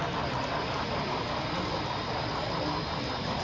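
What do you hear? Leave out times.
BLI Paragon 3 model steam locomotives running with their sound decoders on.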